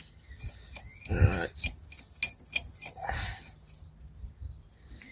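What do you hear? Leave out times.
Small metal tools clicking and clinking against a seized rear brake caliper.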